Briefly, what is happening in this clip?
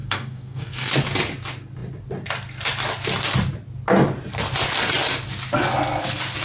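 Unpacking noise.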